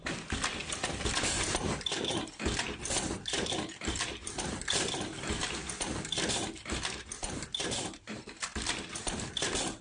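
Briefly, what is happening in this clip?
Automatic ball bearing assembly machine running: a dense, steady clatter of rapid metallic clicks and clinks as steel bearings and fixtures move through the stations.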